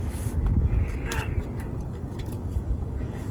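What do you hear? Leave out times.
A climber breathing hard.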